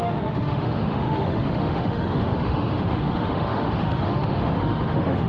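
Steady engine and road noise heard from a moving bemo minibus driving in traffic.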